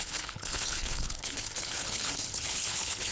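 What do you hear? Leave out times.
Clear plastic wrapping crinkling and rustling steadily as hands handle it and pull it off a new motorcycle air filter.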